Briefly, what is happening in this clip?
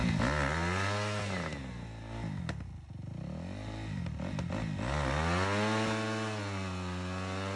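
Dirt bike engine revving hard.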